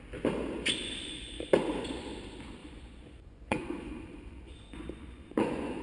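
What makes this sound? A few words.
tennis ball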